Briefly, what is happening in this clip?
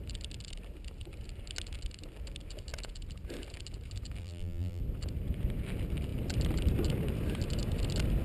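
Mountain bike riding on dirt single-track: wind buffeting the GoPro microphone and tyre noise over the trail, with scattered clicks and rattles from the bike.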